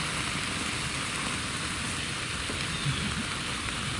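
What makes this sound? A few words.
ambient noise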